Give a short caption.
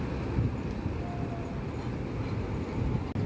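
Sumber Selamat intercity bus's diesel engine running as the bus pulls slowly across the terminal apron toward the departure shelter: a steady, low engine and traffic noise.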